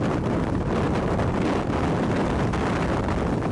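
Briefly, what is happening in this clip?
Tornado wind buffeting the microphone as the vehicle drives into the tornado's blowing dust.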